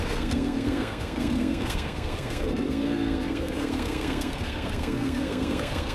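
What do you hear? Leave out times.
250cc enduro dirt bike engine running under load on a trail ride, its pitch rising and falling as the throttle is worked on and off.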